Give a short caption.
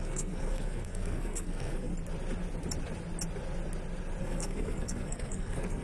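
Vehicle engine running as it drives slowly over a rough, rocky dirt track, with many sharp clicks and rattles from the jolting ride.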